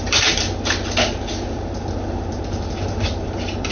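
Plastic wrapper of a baseball card pack crinkling as it is torn open, a few short faint rustles in the first second and a half, then quieter handling with a small click near the end.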